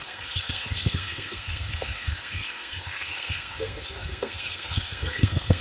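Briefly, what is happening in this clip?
Marinated chicken pieces sizzling in ghee in a nonstick pan with a steady hiss, stirred with a wooden spatula.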